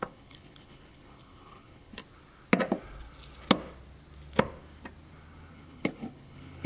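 Scattered sharp metal clicks and knocks, about eight spread irregularly, as a large Phillips screwdriver works the bolts of a Honda Odyssey's sliding-door striker to reposition it.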